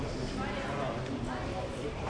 Bremen, Hauptbahnhof, main station - station walk
walking through Hauptbahnhof Bremen
(Sony PCM D50, Primo EM172)
Bremen, Germany, 1 May 2018